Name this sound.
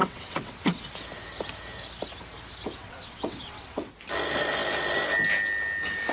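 telephone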